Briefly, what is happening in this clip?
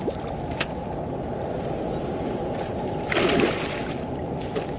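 Steady rushing of water from a river spillway.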